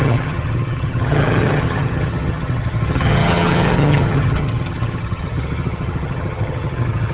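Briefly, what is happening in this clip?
Yamaha Kodiak 450 ATV's single-cylinder four-stroke engine revving up and down again and again as the quad is driven through deep snow, easing back to a lower note between surges.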